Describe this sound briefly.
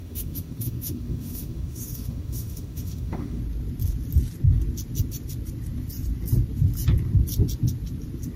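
Wolfman WR2 safety razor with a Polsilver SI blade cutting through lathered stubble: faint, quick scratchy strokes again and again, over a low steady hum.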